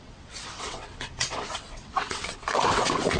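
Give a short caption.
Paper page of a spiral-bound desk calendar being turned over its wire binding: a few light ticks and soft rustles.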